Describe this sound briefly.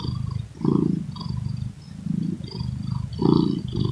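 Domestic tabby cat purring.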